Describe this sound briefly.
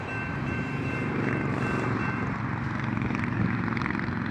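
BNSF double-stack intermodal container train rolling past.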